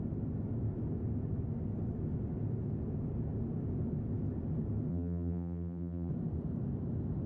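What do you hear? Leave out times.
Steady low cabin rumble inside a Boeing 787-9 airliner in flight: engine and airflow noise running on without a break.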